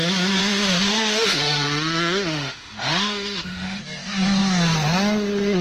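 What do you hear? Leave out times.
KTM motocross bike's single-cylinder engine revving hard under throttle, its pitch repeatedly climbing and dropping back as it is ridden.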